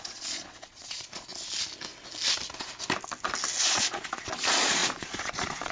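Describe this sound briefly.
Plastic blister pack being pried open.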